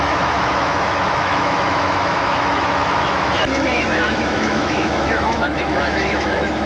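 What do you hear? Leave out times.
Steady engine and road noise heard from inside a moving bus.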